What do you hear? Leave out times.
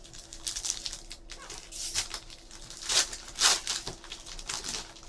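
Foil wrapper of a Topps Chrome trading-card pack being torn open and crinkled by hand.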